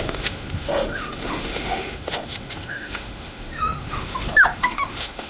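Norfolk terrier puppy whining in short, high-pitched squeaks, loudest in a quick run of them about four and a half seconds in.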